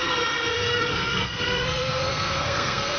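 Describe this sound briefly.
Electric wood router cutting a slot through plywood.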